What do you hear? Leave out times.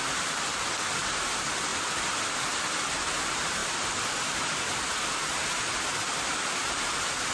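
Steady rain coming down, heard from inside a workshop as a constant, even hiss.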